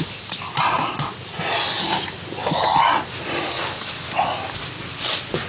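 Open wood fire crackling with sharp snaps, over a steady high insect drone. A louder rushing swell comes about one and a half seconds in and again, loudest, about two and a half seconds in.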